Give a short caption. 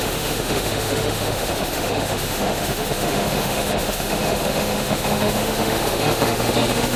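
2004 Porsche 996's flat-six engine heard from inside the cabin, pulling hard through the gears on track. Its pitch rises in several long climbs, broken by gear changes and lifts for corners, over steady road noise.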